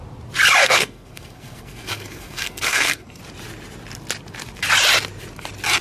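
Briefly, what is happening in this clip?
Green husks being ripped by hand off ears of fresh sweet corn.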